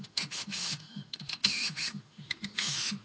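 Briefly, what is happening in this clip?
A power tool running in about four short bursts, each with a sliding whine, as the intake manifold bolts are backed out, over a faint rhythmic rattle.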